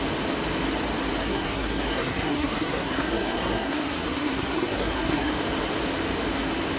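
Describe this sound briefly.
Doosan Puma 2600 CNC lathe running with a steady machine hum.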